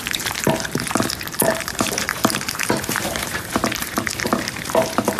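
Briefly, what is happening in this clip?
A litter of puppies eating water-softened ground puppy food from a dish: a steady run of irregular wet smacking and lapping clicks.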